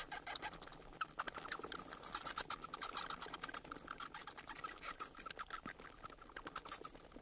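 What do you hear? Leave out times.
Bats chittering: dense, rapid, high-pitched squeaks and clicks that come in bursts, rising and falling in loudness.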